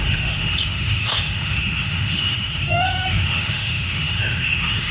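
Steady high-pitched chorus of insects, with a sharp click about a second in and a brief faint chirp near the middle.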